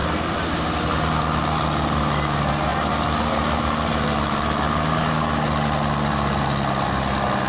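Mahindra 555 DI tractor's diesel engine running steadily under heavy load as it pulls a trailer stacked with sugarcane, with the engines of the other loaded tractors behind it mixed in. The engine note holds a steady pitch and grows slightly louder as the lead tractor comes closer.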